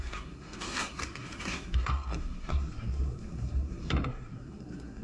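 Light clatter and knocks of dishes and utensils being handled on a kitchen counter, with one sharper knock about four seconds in, over a low steady hum.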